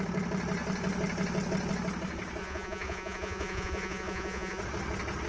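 A vehicle engine idling steadily, with a fast, even beat.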